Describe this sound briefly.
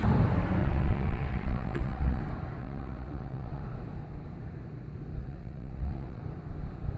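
Steady low rumble of wind on the microphone outdoors.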